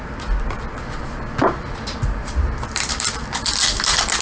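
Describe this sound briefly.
Hands handling trading cards and card-pack wrappers: a few faint ticks.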